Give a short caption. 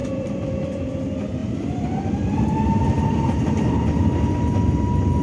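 Airbus A321neo's CFM LEAP-1A turbofan engines heard from inside the cabin: a steady hum at low thrust.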